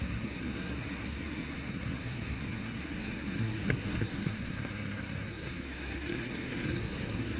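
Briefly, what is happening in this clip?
Kawasaki KLR dual-sport motorcycle's single-cylinder four-stroke engine running steadily while riding, heard close up from the bike.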